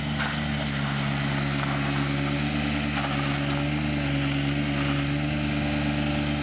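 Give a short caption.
Vermeer S600 mini skid steer's engine running steadily as the machine is driven and turned, with small dips in pitch as it works.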